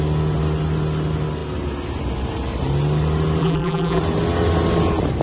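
Dinghy's outboard motor running steadily, its note dropping a little about one and a half seconds in and rising back about a second later. It cuts off abruptly just before the end.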